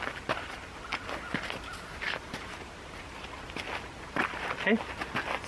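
Feet shuffling and scuffing on gravelly dirt as a person turns in place, with scattered light clicks and two louder knocks between four and five seconds in.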